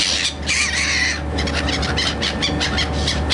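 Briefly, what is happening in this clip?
A flock of black-headed gulls calling over and over, many short high cries overlapping, over a steady low drone.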